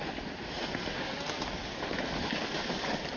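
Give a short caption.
Rough, uneven scraping and rustling with many short knocks, and wind buffeting the microphone. No engine is running.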